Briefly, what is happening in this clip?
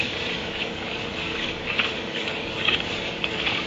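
Donkeys shuffling and nosing through the stall bedding: soft scattered rustles and crunches.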